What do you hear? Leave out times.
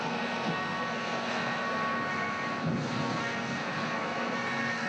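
John Deere 8820 combine's six-cylinder diesel and threshing machinery running steadily in a soybean field, a loud, even mechanical din.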